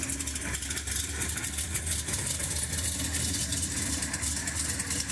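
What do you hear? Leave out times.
Chevy II Nova drag car's engine idling loudly and steadily.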